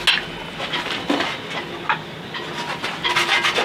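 Workshop handling noise at an aluminium door frame on a welding bench: one sharp knock about a third of a second in, then scattered light taps, and a short spell of rapid clicking near the end.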